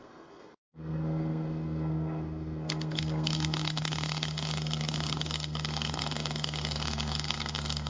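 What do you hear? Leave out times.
Flux-core welder laying a bead on stainless steel exhaust pipe.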